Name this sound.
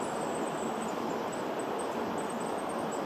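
birds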